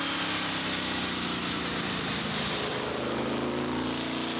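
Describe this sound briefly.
Racing engine of a red 1960s sports-prototype accelerating hard up through the gears, its note climbing and dropping back with each gearchange as the car passes.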